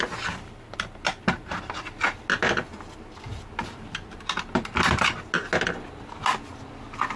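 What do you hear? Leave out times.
Sharp plastic and metal clicks and scrapes as the case of a satellite receiver is pried open with a small screwdriver and handled.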